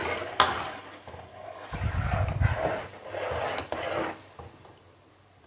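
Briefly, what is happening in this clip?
Hot oil sizzling in an aluminium pot as dried red chillies, chana dal, urad dal, cumin and mustard seeds fry for a tempering on a switched-off stove, with a steel ladle stirring and clinking against the pot.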